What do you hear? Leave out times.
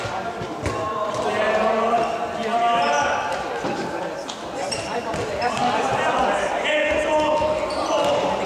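A handball bouncing on a sports-hall floor, with short knocks, and players calling out over it.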